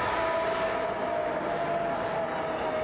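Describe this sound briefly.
Electric freight train passing close by.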